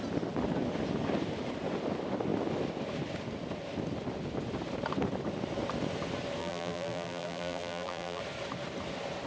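Wind rushing over the microphone of a 360 action camera on a moving bicycle, a steady rumbling noise with faint city traffic under it. A steady hum joins about five and a half seconds in.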